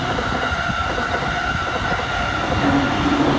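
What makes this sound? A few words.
train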